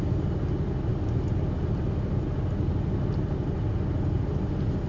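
Truck diesel engine idling with a steady low rumble.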